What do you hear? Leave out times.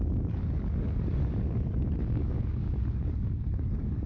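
Single-cylinder motorcycles running flat out near top speed, about 150 km/h, with heavy wind rush on the microphone over the engine. The first part is a KTM Duke 250 and the rest a BS3 Bajaj Pulsar RS 200; the sound changes abruptly where one gives way to the other.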